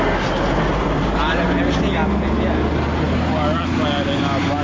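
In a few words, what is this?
dump truck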